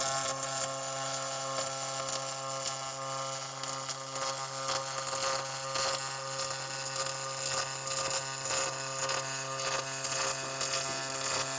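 MIG welding arc on aluminum plate, laying one long continuous bead: a steady hum with a crackling hiss over it.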